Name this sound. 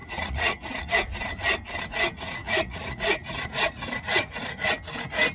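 hand saw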